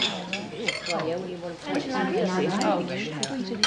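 Cutlery clinking and scraping on crockery plates as several people eat at a table, with voices talking in the background and a sharp clink near the end.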